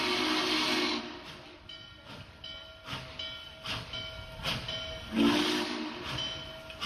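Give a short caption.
Norfolk & Western J-class No. 611 steam locomotive arriving.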